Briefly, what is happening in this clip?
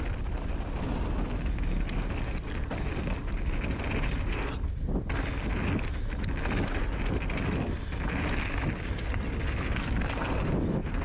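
A mountain bike ride down a dirt flow trail: steady wind buffeting on the microphone, with tyres rolling over the dirt and frequent sharp clicks and knocks as the bike rattles over bumps, berms and rollers.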